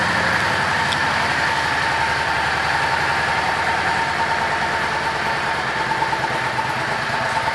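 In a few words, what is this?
motorcycle engine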